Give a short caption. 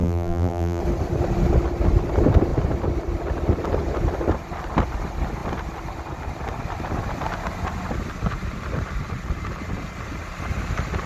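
Cabin noise of a vehicle driving on a wet highway: a steady rumble of engine and tyres with road hiss.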